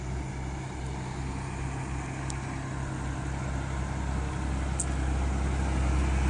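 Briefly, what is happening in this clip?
Highway traffic.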